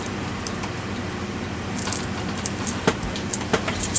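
Light rustling and a scatter of small clicks and taps, mostly in the second half, from hands handling and pressing down a collaged playing card with its paper layers and embellishments.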